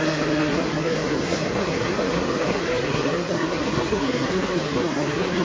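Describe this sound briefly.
Freight train autorack cars and flatcars rolling past at speed: a steady rumble and clatter of steel wheels on the rails.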